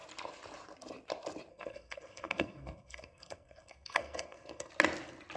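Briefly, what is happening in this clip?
Belgian Malinois eating wet food with broth from a clay bowl: irregular chewing and lapping, with clicks of teeth and snout against the bowl.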